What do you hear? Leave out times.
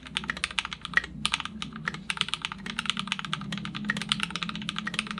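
Fast typing on a mechanical keyboard with lubed Cherry MX Black linear switches, 60 g, on a brass plate in a KBDFans 5 Degree aluminium case with Gateron stabilizers: a dense run of keystrokes.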